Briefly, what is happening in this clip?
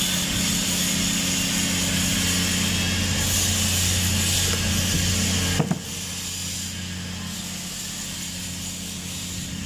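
Steady low machine hum with a hiss that comes and goes.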